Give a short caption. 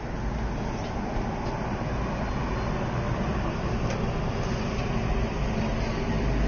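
Steady background rumble and hiss.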